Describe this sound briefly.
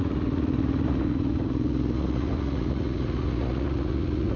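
Triumph Scrambler 900's parallel-twin engine through a ZARD aftermarket exhaust, running on light throttle in slow traffic. The engine note rises and falls gently with small throttle changes.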